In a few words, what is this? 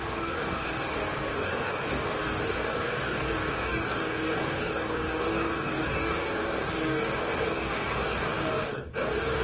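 electric winch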